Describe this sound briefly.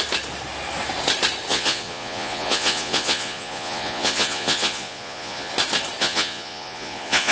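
Passenger train coaches rolling past close by, their wheels clicking quickly over the rail joints.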